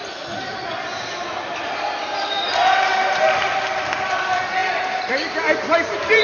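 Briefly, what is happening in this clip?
Live basketball game sound on a hardwood gym court: the ball bouncing and the voices of players and spectators carrying through the hall.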